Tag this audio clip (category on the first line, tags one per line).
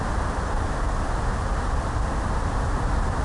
Soundscapes > Nature
natural-soundscape
nature
phenological-recording
raspberry-pi
soundscape